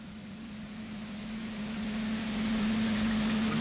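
Steady hiss with a low, even hum from a microphone and public-address setup during a pause in the announcing, slowly growing louder.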